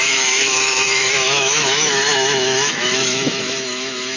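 Small combustion engine of a radio-controlled car running at high revs, its pitch wavering up and down with the throttle, a little quieter from about three seconds in.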